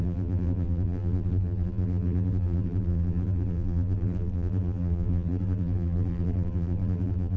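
Airbus A320 cabin noise during the approach to landing: a steady low rumble of the engines and the airflow past the fuselage and wing, heard from inside the cabin.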